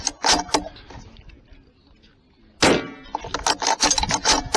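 Bolt-action precision rifle: a few sharp metallic clicks, then one loud shot about three seconds in, followed by a quick run of clicks and clacks as the bolt is cycled.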